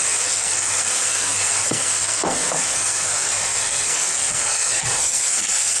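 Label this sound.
frying food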